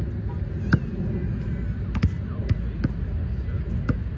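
Underinflated basketball bouncing on an outdoor court surface, a string of irregular sharp thuds about one to two a second over a steady low background rumble.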